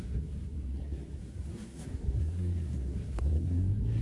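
Car driving, heard from inside the cabin: a steady low road-and-engine rumble that grows louder about two-thirds of the way through. A single brief click comes near the end.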